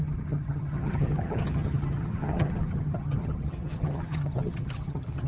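Wind buffeting the microphone over choppy open sea on a small boat, a loud low rumble, with scattered short sharp ticks through the middle of it.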